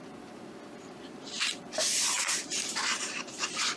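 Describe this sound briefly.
Paper pages of a coloring book being turned by hand, rustling.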